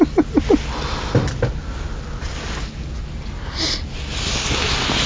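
A brief four-beat chuckle, then soft rustling of hands and clothing while a crappie is unhooked by hand, over a low steady hum; a sharp click right at the end.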